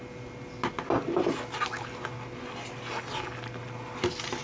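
A small metal bowl clinking and knocking against the rim of a stainless steel stockpot as hops are tipped and tapped out into the boiling wort: a quick flurry of sharp clinks about a second in, then lighter rustling and tapping, and one more clink near the end.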